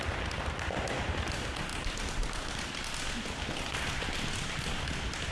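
Scattered light taps and clicks at irregular intervals over a steady hiss and low rumble.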